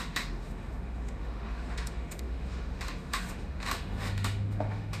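Scattered light clicks and taps of a small hand-screw hose insertion tool being worked and handled as a barbed insert is pressed into a hydraulic brake hose, over a steady low hum.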